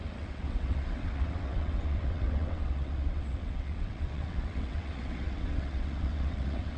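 Arcade & Attica No. 18 steam locomotive working, heard as a steady rumble with no distinct separate chuffs.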